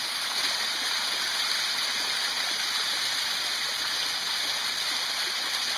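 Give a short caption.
Mountain stream rushing and splashing over small rock cascades close by, a steady hiss with no breaks.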